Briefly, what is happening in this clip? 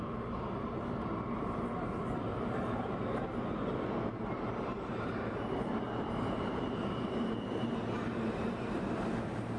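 R160A subway train with Alstom ONIX propulsion pulling into the station and rolling past along the platform: a steady, loud rumble of wheels on rail under a low motor hum.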